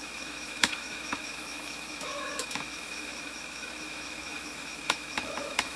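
A three-week-old kitten gives a faint, short mew about two and a half seconds in, over a steady hum, with a few sharp clicks scattered through.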